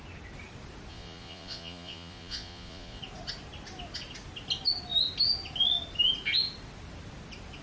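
Small songbird calling: scattered short high chirps, then about five seconds in a loud two-second run of clear whistled notes stepping down in pitch. A faint low call repeats in the background.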